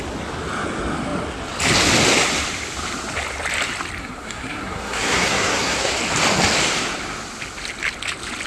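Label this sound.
sea waves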